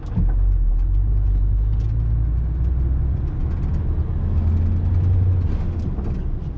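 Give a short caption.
Heavy truck's engine and road noise heard from inside the cab while driving.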